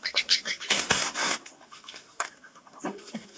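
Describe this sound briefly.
A cordless impact wrench running in two short bursts as it spins off wheel lug nuts, with birds chirping between the bursts.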